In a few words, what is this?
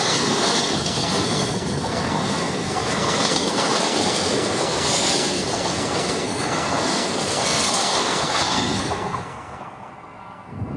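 train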